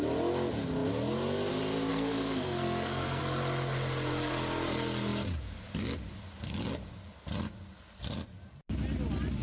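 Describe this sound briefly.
Mud bog truck engine revving hard through the mud pit, its pitch sweeping up and falling back in long arcs, in two runs of revving with a steadier high-rev stretch between.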